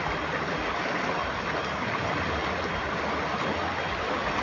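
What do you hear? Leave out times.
Swollen river rushing loudly and steadily.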